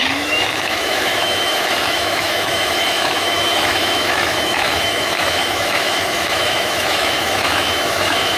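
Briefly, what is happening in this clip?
Electric hand mixer with twin wire beaters whipping heavy cream and sugar toward stiff peaks.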